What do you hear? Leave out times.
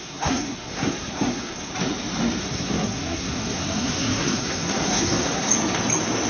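EF65 electric locomotive running light past at close range, its rumble growing louder as it nears.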